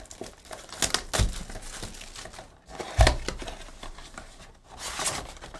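Tearing and crinkling as a sealed cardboard Bowman University Chrome Sapphire Edition trading-card box is torn open and its lid folded back, in irregular bursts, with two dull knocks about one and a half and three seconds in.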